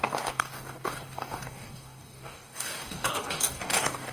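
Small steel drum-brake hardware (return springs, hold-down pins and clips) clinking and rattling as it is handled and fitted to a brake shoe on a workbench. It comes in two spells of quick light clicks, over a steady low hum.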